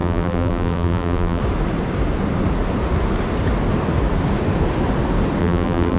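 Steady rush of rough sea surf breaking on rocks, mixed with wind on the microphone.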